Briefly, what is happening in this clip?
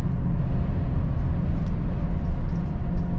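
Volvo FH 540 truck's 13-litre straight-six diesel cruising at a steady speed: an even, low engine drone with road noise, holding level throughout.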